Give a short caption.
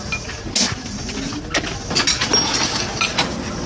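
Steel lorry part, a ball-ended rod, clinking and knocking against a metal anvil as it is set down and turned over by hand: scattered sharp clinks.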